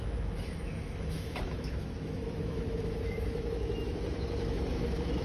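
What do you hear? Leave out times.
City bus engine running close by, with road traffic.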